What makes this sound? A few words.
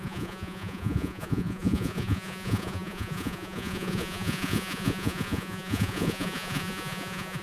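wind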